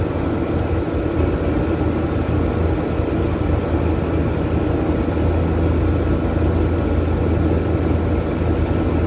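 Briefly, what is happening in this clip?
Outdoor air-conditioner condensing unit humming steadily.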